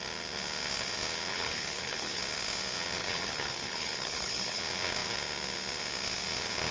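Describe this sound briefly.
Arc welding a bead along the outer seam of a steel saddle bracket.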